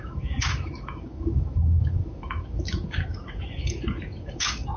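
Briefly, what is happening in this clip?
A person eating fried chicken by hand: faint chewing, with short clicks and smacks at irregular intervals.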